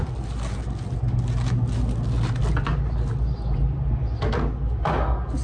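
Handling noise from plastic shrink-wrap film and a tabletop bar sealer being moved across a table: light knocks and rustles, with a sharp, louder knock about four and a half seconds in.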